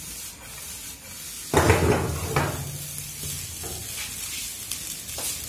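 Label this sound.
frying rice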